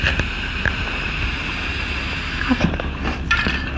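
Aerosol spray paint can hissing steadily as paint is sprayed onto water, stopping about two-thirds of the way through. There are two light clicks near the start and a few small knocks near the end.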